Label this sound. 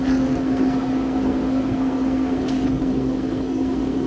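appliance hum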